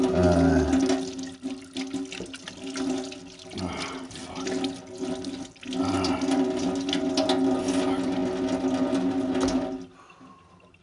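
Water running from a kitchen tap into a sink, a steady rushing with a steady tone in it. The flow dips a couple of times and is shut off about nine and a half seconds in.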